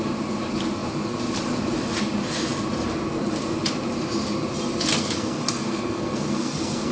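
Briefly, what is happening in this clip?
Steady drone of the plank-steaming rig running, with scattered knocks and clatter from the wooden plank and tools being handled.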